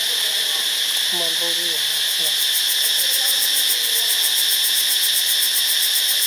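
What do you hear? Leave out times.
Steady insect chorus in forest.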